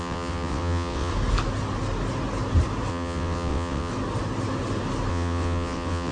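Steady mechanical hum, with a light click about one and a half seconds in and a low knock about a second later from handling a selfie-stick tripod with a phone clamped in it.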